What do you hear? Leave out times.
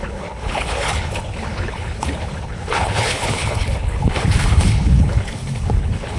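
Wind rumbling on the microphone over water lapping around a man wading waist-deep in a river.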